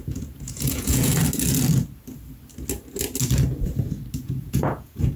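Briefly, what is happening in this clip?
Plastic K'NEX parts of a Chinese-rings puzzle clattering, rattling and clicking as its rope of linked black plastic pieces is pulled and threaded through the rings, in irregular bursts with a few sharp clicks.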